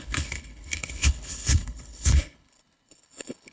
Sound effects > Objects / House appliances
FOODCook-Samsung Galaxy Smartphone, CU Apple Slicer, Slice Apples Nicholas Judy TDC
An apple slicer slicing an apples.